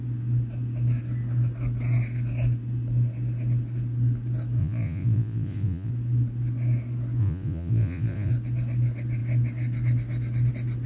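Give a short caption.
Pencil scratching on sketchbook paper: scattered short strokes.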